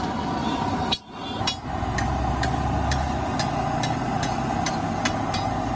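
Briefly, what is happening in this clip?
Egg bhurji sizzling on a large flat tawa griddle, with a low rumble underneath.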